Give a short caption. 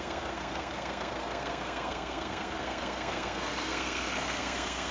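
Scania fire engine's diesel engine idling steadily.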